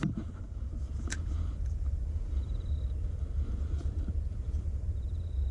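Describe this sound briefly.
Steady low rumble of wind buffeting the body-worn camera's microphone.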